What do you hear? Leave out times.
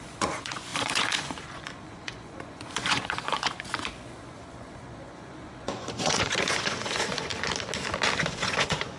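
Clear plastic packaging crinkling and rustling as it is handled and opened.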